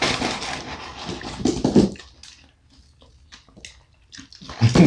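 Paper onion-ring carton rustling as onion rings are shaken out onto the paper wrapper, loudest about two seconds in. Scattered light clicks of handling follow, then a louder short burst of noise near the end as the paper drink cup is handled.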